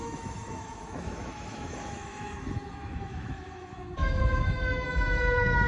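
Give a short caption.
Fire engines' mechanical Federal Q sirens winding up.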